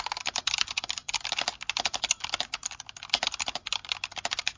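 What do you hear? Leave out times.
Typing on a Razer Huntsman tenkeyless keyboard with linear optical switches.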